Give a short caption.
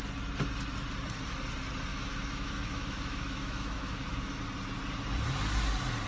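Porsche 996 flat-six engine idling steadily.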